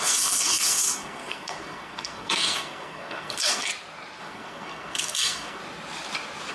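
Close-up mouth sounds of eating spicy fire noodles: a slurp lasting about a second near the start, then three short wet smacks spread through the rest.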